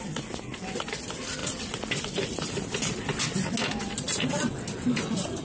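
Scattered light clicks and taps from a hand gripping and unscrewing the engine oil filler cap on a Yamaha Mio Soul scooter, with a few sharper ticks about three and a half seconds in.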